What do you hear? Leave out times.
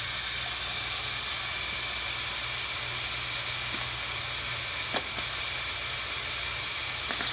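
Vibratory parts feeders (a bowl feeder and an Automation Devices linear feeder) running: a steady low hum under a constant hiss as small stamped metal parts are shaken along the track. A few sharp clicks are scattered through.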